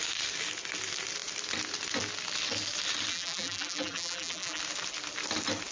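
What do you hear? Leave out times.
Oil sizzling steadily around kuzhi paniyaram batter balls frying in the cups of a paniyaram pan, with small crackles and pops throughout.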